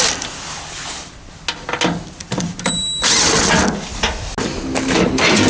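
Cordless drill-driver backing screws out of a mini-split outdoor unit's cover panel in two short runs of motor whine, about three seconds apart. A little after five seconds comes a loud clatter as the cover panel is handled and lifted free.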